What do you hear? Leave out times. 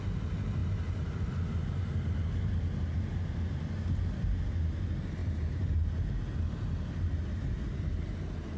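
Steady low rumble of a car driving slowly, its engine and tyres on the road heard from inside the cabin.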